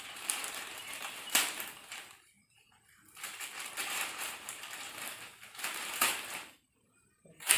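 Thin plastic courier mailer bag being pulled and torn open by hand, crinkling and crackling irregularly, with two short pauses, about two and a half seconds in and again near the end.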